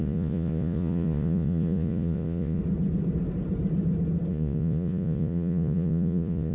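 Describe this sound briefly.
A car's engine and road noise droning steadily inside the cabin at road speed.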